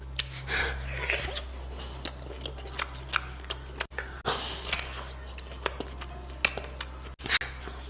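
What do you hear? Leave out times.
A person eating close to the microphone: irregular chewing, biting and crunching with sharp clicks and wet mouth noises, over a steady low hum.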